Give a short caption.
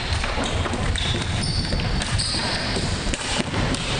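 Floor hockey in play on a hardwood gym floor: sticks and ball knocking and clattering among players running in sneakers, with a steady run of short knocks and squeaks echoing in the large hall.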